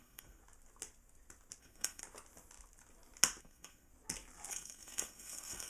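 Plastic shrink wrap being peeled off a trading card box: irregular crinkling and crackling of the film, with one sharp click about three seconds in. The crinkling turns denser and steadier over the last two seconds as the wrap comes away.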